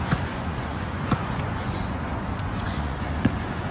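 Steady outdoor background noise with three faint, short knocks spread through it.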